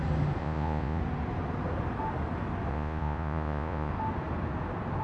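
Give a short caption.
Fire truck's diesel engine running steadily amid street traffic noise.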